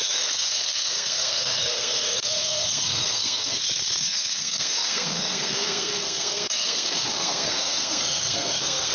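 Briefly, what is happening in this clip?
Handheld electric stone cutter with a diamond blade cutting along a wet granite slab.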